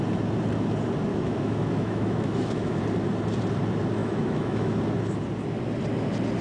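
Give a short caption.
Cabin noise inside an Airbus A330-223 on approach: the steady roar of its Pratt & Whitney PW4000 turbofans and the airflow past the fuselage, with a steady low hum beneath it and a few faint clicks.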